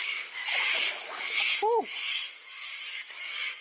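High-pitched animal calls pulsing steadily, about two a second.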